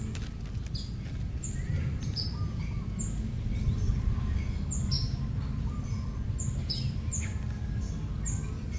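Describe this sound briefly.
A bird calling over and over.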